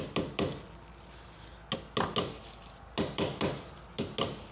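Small hammer tapping on a metal bushing-installation tool on the engine's shaft stub, knocking the tool loose after the brass bushing has been seated. It gives about a dozen sharp metallic taps in quick groups of two to four, each with a short ring.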